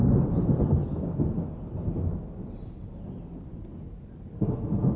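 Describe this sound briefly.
Thunder rumbling.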